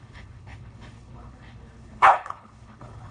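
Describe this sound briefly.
A pug barking at a rubber duck toy.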